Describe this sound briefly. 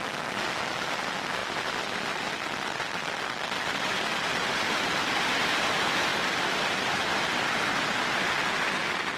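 Three packs of firecracker strings going off at once.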